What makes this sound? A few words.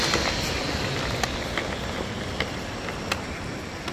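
traffic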